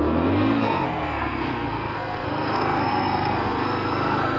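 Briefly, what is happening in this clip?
Trail motorcycle engine running steadily at low revs.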